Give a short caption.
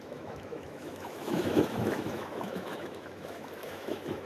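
Sea water lapping and washing against shore rocks, with wind on the microphone.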